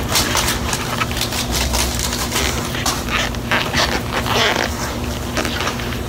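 Rubber sole of one Adidas Gazelle indoor soccer shoe rubbing and scuffing against the other shoe's upper: a run of faint, irregular scuffs and clicks, with a longer scrape about four and a half seconds in.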